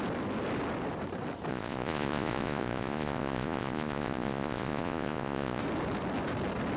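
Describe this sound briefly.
Wind rushing over the microphone of a moving motorcycle, with a steady low engine drone underneath.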